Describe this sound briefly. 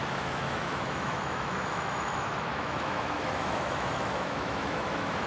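Steady airfield noise: a continuous, even rush with a faint high-pitched whine drifting in and out.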